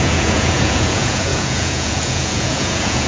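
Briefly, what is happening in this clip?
Hyster forklift running steadily while holding a load: a low engine hum under a broad, even hiss of shop noise.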